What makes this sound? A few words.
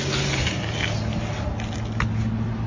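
vehicle engine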